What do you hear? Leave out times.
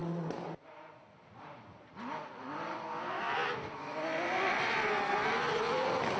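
Rally cars, among them a Ford Focus WRC and a Mk2 Ford Escort, driven hard one after another, their engines revving up and down in pitch through rapid gear changes.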